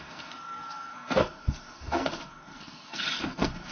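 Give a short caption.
Irregular knocks, taps and clatter of hard objects being handled and set down in a small room.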